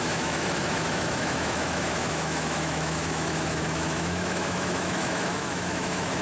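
Kubota DC70 combine harvester's diesel engine running steadily under working load as it drives forward and starts cutting rice, its pitch rising slightly about two-thirds of the way in.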